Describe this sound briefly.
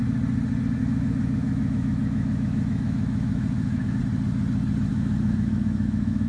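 Superformance Mark III Cobra's 5.0-litre Ford Coyote V8 idling steadily through its side exhaust pipes, a deep, even exhaust note with no revving.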